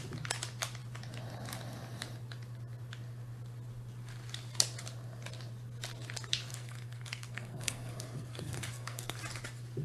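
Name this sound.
foil wrapper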